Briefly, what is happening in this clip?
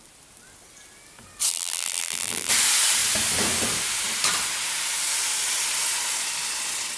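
Water poured into a hot saucepan of rice and pequi toasted in oil.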